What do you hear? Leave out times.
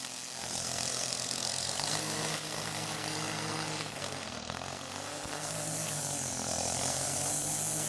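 Gas string trimmer (weed eater) edging grass along a wet concrete driveway. Its small engine revs up and eases back several times as the throttle is worked, under the steady hiss of the spinning line.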